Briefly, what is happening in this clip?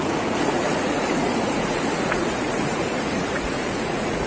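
Shallow rocky stream rushing and splashing steadily over stones and small rapids, with a steady high-pitched hiss above it.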